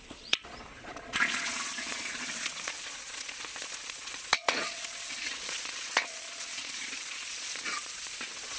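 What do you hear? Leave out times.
Shallots frying in hot oil in a large iron kadai.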